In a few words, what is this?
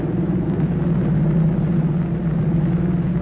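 vehicle engines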